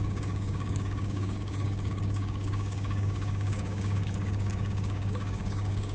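Rabbit chewing a green leaf, a quick run of small, crisp crunching ticks, over a steady low hum.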